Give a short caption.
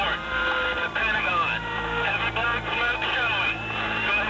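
Overlapping, narrow-band emergency radio dispatch traffic.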